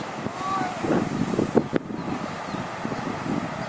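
Wind buffeting the microphone outdoors, a steady noisy rush, with a single sharp click about two seconds in.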